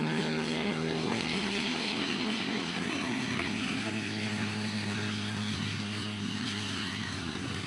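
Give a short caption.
Percival EP.9 single-engine propeller plane at full power on its take-off run: a steady engine drone with propeller buzz. The drone fades and dulls as the plane climbs away.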